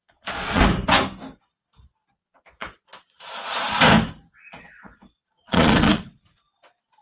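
Hinged wooden wardrobe doors being swung and shut three times, each time lasting under a second, as the doors are tried out with their newly fitted handles.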